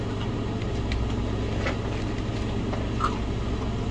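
Soft handling of makeup tools, an eyeshadow brush and palette: a few faint clicks and taps, the last about three seconds in slightly louder, over a steady low room hum.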